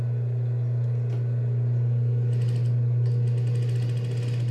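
Industrial straight-stitch sewing machine: a steady motor hum, then from about halfway through a fast run of stitching, the needle mechanism chattering rapidly, which stops just before the end.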